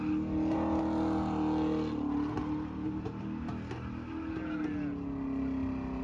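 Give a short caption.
A car's engine held at high revs in a burnout, its tyres spinning and screeching against the pavement.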